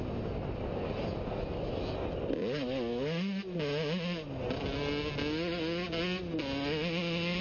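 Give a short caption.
Yamaha YZ125 two-stroke motocross bike's engine revving hard through the gears, its pitch climbing steeply, dropping back and climbing again many times as it accelerates out of corners and shuts off into them, heard from the rider's helmet camera.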